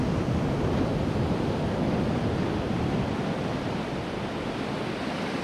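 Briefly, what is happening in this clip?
Surf washing and foaming over a shallow reef flat around a wader's legs, in a steady rush that swells and eases as waves pass.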